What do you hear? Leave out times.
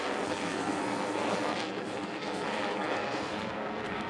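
Lockheed Martin F-22 Raptor's twin Pratt & Whitney F119 turbofan engines running loud as the jet flies overhead.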